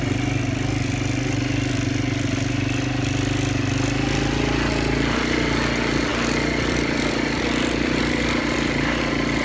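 Quad bike (ATV) engine running steadily under way over sand, heard from the rider's own machine; its note changes about halfway through.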